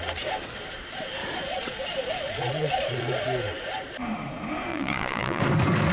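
A hooked pike splashing and thrashing at the water's surface close to the rod tip as it is reeled in. The splashing comes in the last couple of seconds, after a quieter stretch with only faint wavering calls.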